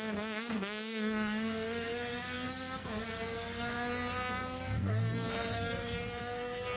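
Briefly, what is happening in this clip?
Rally car engine revving hard.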